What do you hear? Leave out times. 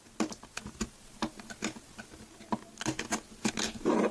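Utility knife blade scraping and clicking against the edge of a 3D-printed plastic case while trimming it, in irregular bursts of sharp clicks.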